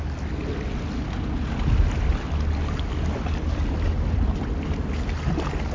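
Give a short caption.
Wind buffeting the microphone as a steady low rumble, with a few faint clicks over it.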